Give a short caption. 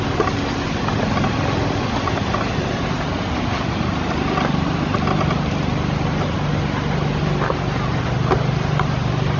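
A chicken clucking.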